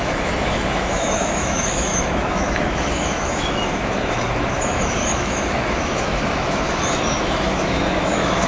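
Steady low outdoor background rumble during a snowfall, with a small bird calling in short, high, wavering chirps about five times.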